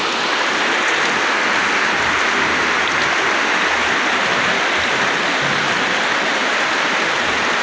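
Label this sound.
rain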